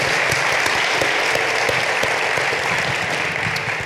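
Audience applause: many hands clapping at once, steady, easing off a little near the end.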